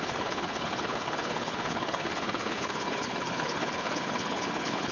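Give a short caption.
Military helicopter in flight heard from inside the cabin: a steady dense rush of rotor and engine noise with a few steady high whining tones.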